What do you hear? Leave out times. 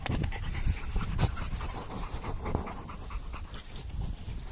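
A dog panting, quick rough breaths through the open mouth.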